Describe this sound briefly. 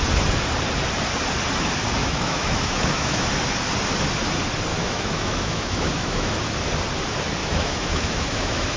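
Waterfall pouring into a pool, with a shallow stream running over stones: a steady rush of water.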